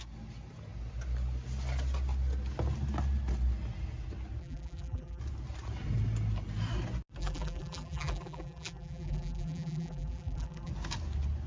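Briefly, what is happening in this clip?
Keys jangling, with clicks and rattles of a vending machine's metal door and bill-validator cash box being opened and handled, over a steady low rumble.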